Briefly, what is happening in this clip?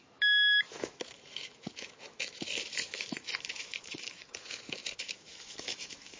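A metal detecting pinpointer probing a freshly dug hole beeps in bursts of fast pulsing tone, again and again through the latter half, with one short beep early on. Before the beeping, hands and a digging tool scrape and rustle through soil and grass.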